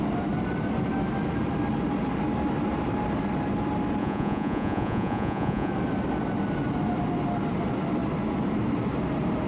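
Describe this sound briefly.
Airbus A321's jet engines heard from inside the cabin while taxiing.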